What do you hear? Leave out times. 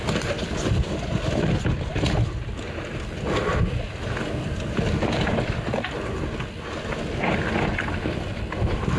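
Wind buffeting the microphone as a mountain bike descends a dirt trail, with tyre noise and irregular knocks and rattles as the bike goes over bumps.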